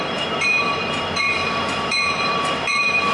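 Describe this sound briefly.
Union Pacific double-stack container train passing through.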